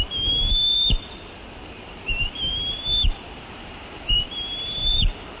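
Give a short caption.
Bald eagle calling.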